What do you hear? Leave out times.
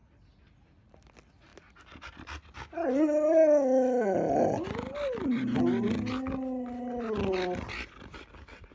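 Siberian husky "talking".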